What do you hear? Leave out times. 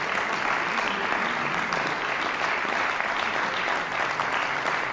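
Audience applauding.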